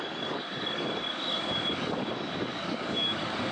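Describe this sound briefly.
Container-port machinery heard from a distance: a steady mechanical drone with a thin high whine over it, from a ship-to-shore gantry crane hoisting a container.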